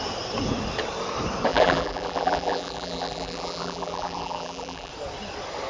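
Small electric RC touring cars running on an asphalt track, their motors whining and sweeping up and down in pitch as they pass, loudest about one and a half seconds in.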